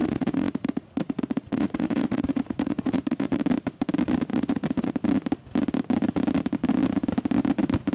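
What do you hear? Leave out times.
Daytime aerial fireworks: a loud, near-continuous barrage of rapid shell bursts and bangs, with no let-up.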